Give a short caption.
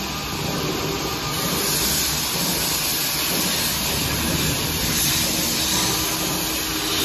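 Automatic weighing filling machine and its conveyor line running: a steady machine hum.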